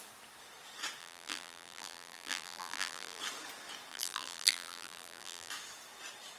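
A person chewing Cinnamon Toast Crunch cereal in milk: faint, irregular crunches, the sharpest one about four seconds in.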